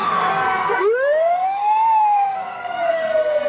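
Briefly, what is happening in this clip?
Several fire engine and emergency-vehicle sirens wailing at once as the vehicles pass, the wails rising and falling out of step with each other.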